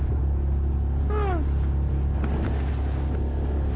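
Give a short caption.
Outboard motor of an inflatable boat running steadily under way across choppy sea, with wind and water noise.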